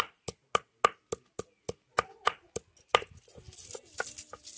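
Food being chopped with a blade on a hard surface: rapid, even strokes about three to four a second that stop about three seconds in. A faint crackling hiss follows.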